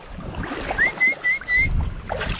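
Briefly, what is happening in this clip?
Hand swishing a fish carcass through shallow seawater, splashing and sloshing as bait to draw in sharks.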